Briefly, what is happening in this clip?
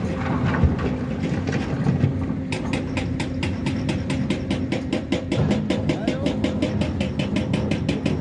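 Hyundai crawler excavator's diesel engine running with a steady hum and a rapid, even clatter while the machine digs and loads rock.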